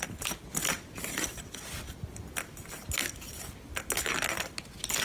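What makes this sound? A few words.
cat toy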